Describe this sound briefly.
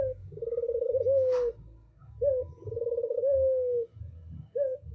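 Albino (white, red-eyed) Barbary dove cooing over and over.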